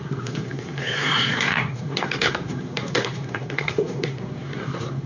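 Stainless-steel cable and its metal fitting scraping and clicking against wood as they are worked into a drilled hole, a string of light irregular clicks and scrapes, busiest about a second in. A steady low hum runs underneath.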